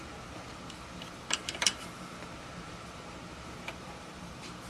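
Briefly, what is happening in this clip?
Metal clicks and clinks of a wrench working the nut on a lathe foot's mounting bolt.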